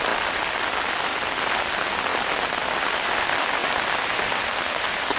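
Steady rain falling on a flooded road: an even hiss with scattered drop taps.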